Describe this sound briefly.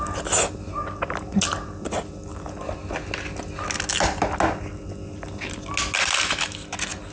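A person eating vegetable biryani and paneer curry with her hand, with chewing, mouth clicks and smacks.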